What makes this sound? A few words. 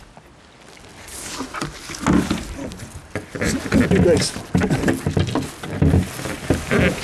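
paddleboard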